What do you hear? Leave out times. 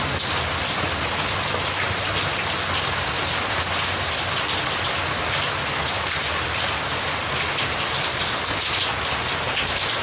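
Steady rain falling, with many close drops ticking.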